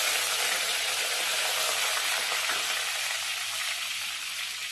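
Curry leaves dropped into hot oil in an earthen clay pot, sizzling loudly as they fry in a tempering of mustard seeds and dals. The hiss starts suddenly and slowly dies down.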